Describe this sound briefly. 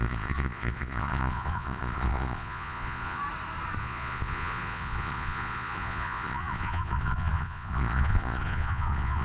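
Water from a fire hose spraying and splashing at close range, a steady rushing hiss, over a steady low rumble, with voices in the background.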